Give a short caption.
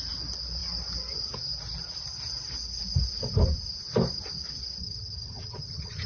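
Crickets chirring in one steady, high, continuous tone.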